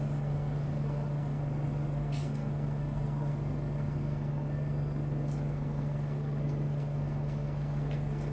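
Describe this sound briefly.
Alexander Dennis Enviro400 Hybrid bus heard from inside the saloon while moving.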